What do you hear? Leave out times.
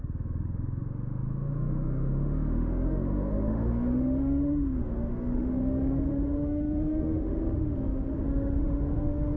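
Bajaj Pulsar NS200's single-cylinder engine accelerating hard through the gears.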